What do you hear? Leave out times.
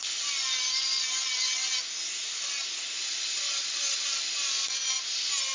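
Bosch angle grinder with a thin cut-off disc cutting through steel sheet, a shrill whine that wavers in pitch under load, in three long runs. Between and after the cuts there are short metallic knocks and clinks as the sheet is handled.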